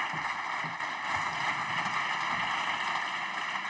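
Deputies in a parliament chamber applauding: steady, dense clapping that has swelled up just before and holds evenly.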